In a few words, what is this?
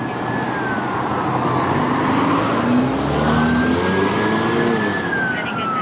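siren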